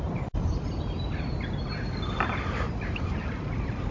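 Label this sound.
birds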